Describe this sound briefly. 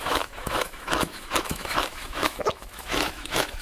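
A person biting and chewing frozen shaved ice in big bites, close to the microphone.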